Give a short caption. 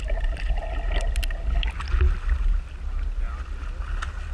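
Muffled water noise picked up by a camera held underwater.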